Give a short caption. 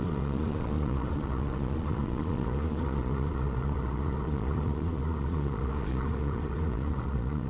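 A vehicle running at speed, its engine and road noise mixed with wind noise on a vehicle-mounted action camera, at a steady level.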